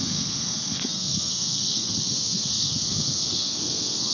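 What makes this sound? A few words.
insects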